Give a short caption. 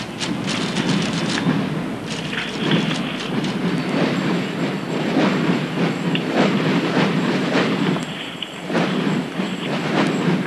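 Hundreds of massed parade drums beaten together, a dense rumbling din of overlapping strokes.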